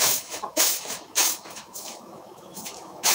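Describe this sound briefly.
Maize kernels tossed and shaken on a woven winnowing tray.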